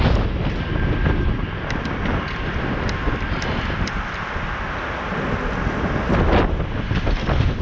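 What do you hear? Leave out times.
Low wind noise buffeting the microphone of a bicycle-mounted action camera while riding.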